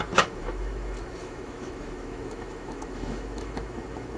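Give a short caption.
Small hard clicks and taps of fingers and a pry tool handling the opened Galaxy S4's parts.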